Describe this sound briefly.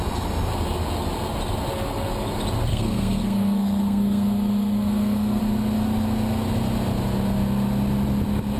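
Race car engine heard from inside the stripped cockpit, held at a steady high note under throttle.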